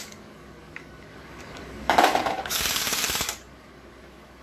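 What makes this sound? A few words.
impact wrench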